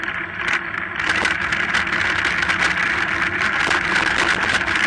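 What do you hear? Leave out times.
Mountain bike ridden over a rough trail: a continuous rumbling drone with constant rattling and sharp knocks as the bike and camera are jolted over bumps.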